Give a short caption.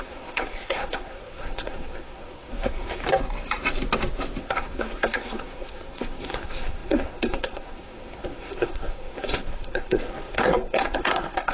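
Irregular clicks, taps and scrapes of a Phillips screwdriver and hard plastic as a small screw is worked into a plastic battery cover.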